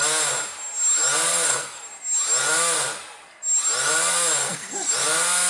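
Homemade electric ducted fan, built from a 12 V cooling fan's blades, revved up and back down about five times on the radio throttle: a motor whine that rises and falls in pitch with each burst. It runs on a weak battery, which the owner blames for its feeble thrust.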